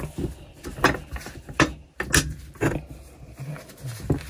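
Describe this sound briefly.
Metal parts of a pulley block clicking and knocking as it is reassembled by hand: the steel sheave, axle pin and side plates tapping together at an irregular pace.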